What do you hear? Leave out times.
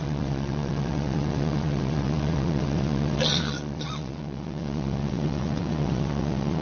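Heavy truck engine running steadily inside the cab, a low drone with road and tyre noise.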